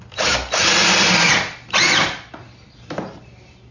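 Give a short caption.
Cordless drill driving screws through a brass shower valve's mounting tab into wooden blocking, the motor whining up with each squeeze of the trigger.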